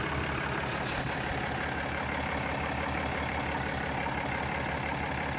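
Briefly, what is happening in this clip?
Truck engine idling steadily, just after an oil and filter change.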